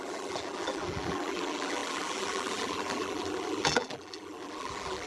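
Electric stand mixer running steadily, beating egg yolks. A sharp knock comes about four seconds in, and the running sound is a little quieter after it.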